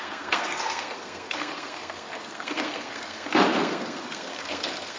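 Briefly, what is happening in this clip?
Water trickling from a stone fountain's spout into its basin, a steady faint splashing, with scattered clicks and knocks over it.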